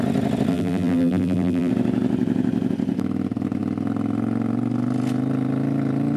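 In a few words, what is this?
motorcycle engine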